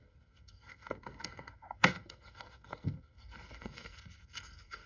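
Cardboard doll packaging being torn and handled: scattered rustling, crinkling and small tearing sounds, with a sharp click about two seconds in.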